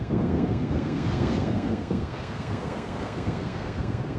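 Wind buffeting the microphone over the rush and splash of water along the hull of a sailboat heeled hard and beating upwind through steep chop. Surges of spray hiss come near the start and again around a second in.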